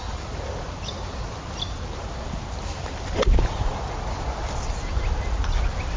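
A 7-iron striking a golf ball: one sharp crack about three and a half seconds in, over steady wind rumble on the microphone.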